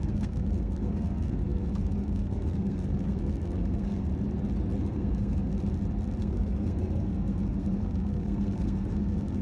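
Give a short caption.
Airbus A320neo's Pratt & Whitney PW1127G geared turbofans spooling up to take-off thrust, heard inside the cabin.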